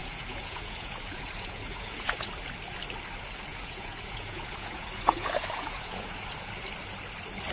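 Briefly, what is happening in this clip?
Water trickling and splashing lightly as a plastic scoop ladles small fish and water out of a fishing net, with a few short knocks and splashes scattered through. A steady high-pitched hiss sits underneath.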